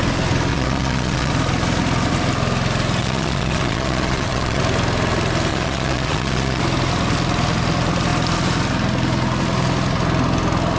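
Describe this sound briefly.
A small boat's gasoline motor running steadily at an even speed.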